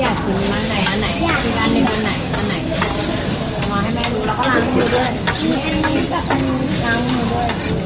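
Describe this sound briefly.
Food sizzling on a teppanyaki griddle, a steady hiss broken by many sharp metallic clicks and scrapes of the chef's spatulas on the steel plate.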